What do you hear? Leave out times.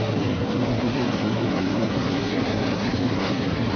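Ati-atihan drum band playing loud, dense, continuous drumming, with many drums beaten together in an unbroken rhythm.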